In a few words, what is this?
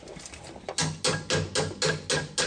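clevis pin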